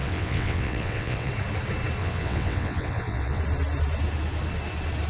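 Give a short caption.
Rio Grande diesel freight locomotives passing: a low, steady diesel engine rumble from a passing train.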